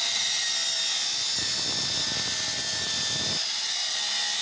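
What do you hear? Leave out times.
A few clicks as a bar clamp is tightened.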